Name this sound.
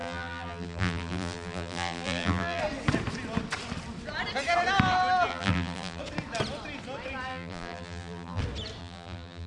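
basketball game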